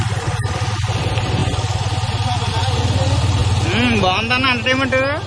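Motorcycle engine running steadily while riding, a constant low hum with an even pulse.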